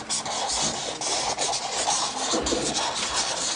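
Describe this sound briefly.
Charcoal stick scratching and rubbing across a stretched canvas textured with modeling paste, in a run of rasping strokes with short breaks between them.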